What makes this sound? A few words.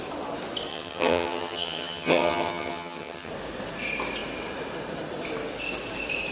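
tennis ball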